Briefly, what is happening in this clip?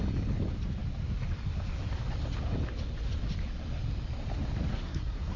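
Steady wind noise on the microphone over the low rumble of a mountain bike's tyres rolling fast on a grassy track, with a few brief knocks from bumps.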